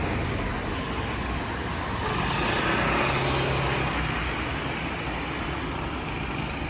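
Street traffic noise: a road vehicle's engine and tyres passing, swelling about two and a half seconds in, over a steady low rumble.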